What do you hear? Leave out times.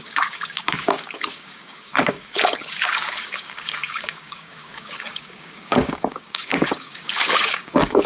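Stones knocking against each other and splashing in shallow stream water as rocks are lifted and set in place: an irregular run of sharp clacks with sloshing water between them.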